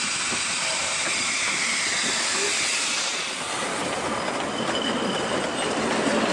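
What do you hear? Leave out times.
Victorian Railways NA class 2-6-2T narrow-gauge steam locomotive passing close by.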